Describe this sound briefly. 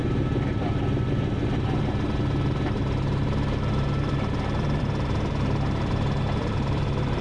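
Helicopter in flight: a steady, loud rotor beat with a constant high whine over it.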